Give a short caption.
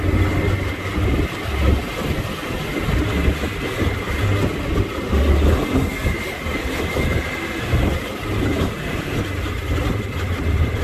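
Dirt bike being ridden along a rocky trail: its engine runs continuously under the steady noise of the bike jolting over rough ground.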